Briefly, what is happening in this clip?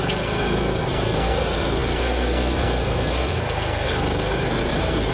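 Honda CT125's 125 cc air-cooled single-cylinder four-stroke engine running steadily as the bike rides over a sandy dirt trail, with dense noise throughout.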